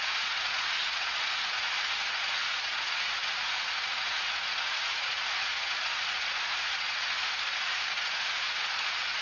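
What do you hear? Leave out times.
Plastic wheelsets of a long HO scale train of covered hoppers rolling steadily over Atlas track and a double crossover turnout.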